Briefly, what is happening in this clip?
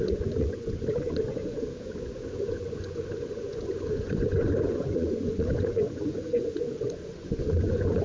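Scuba regulator exhaust heard underwater.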